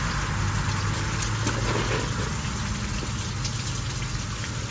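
Steady hiss of water dripping and trickling at a storm-drain culvert outlet into a pool, with a few faint ticks. A low, steady hum runs underneath.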